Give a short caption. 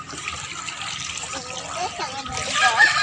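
Water running and trickling steadily.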